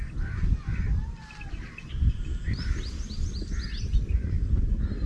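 Small birds chirping and calling, with a quick run of short rising chirps about two and a half seconds in, over an irregular low rumble of wind on the microphone. A brief knock near the end.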